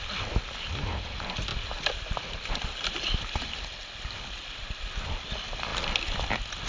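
Rushing water of a shallow river rapid around a kayak, with repeated splashes and knocks of double-paddle strokes and a low rumble.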